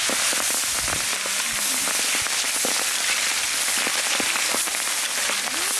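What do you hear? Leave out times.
Hot oil sizzling and crackling loudly as two big black carp, just laid in, fry on a wide flat pan, with a dense spatter of small pops.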